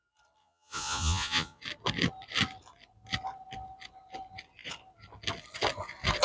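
Eating by hand from plates: fingers scraping rice and food across the plates and crisp fried food crunching while being bitten and chewed, heard as a string of short clicks and crunches that starts about half a second in.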